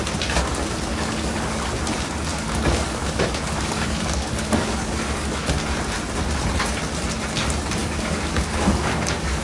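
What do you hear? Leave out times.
Dense rain-like hiss of water spray falling on the sea beside a pole-and-line tuna boat, over the steady low hum of the boat's engine, with scattered knocks and slaps as skipjack tuna are swung aboard onto the deck.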